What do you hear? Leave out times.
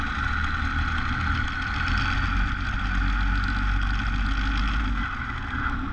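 Radio-controlled car driving on pavement, heard from a camera mounted on the car. There is a constant rumble of tyres and chassis on the road, and a motor and gear whine that rises in pitch several times as the car speeds up.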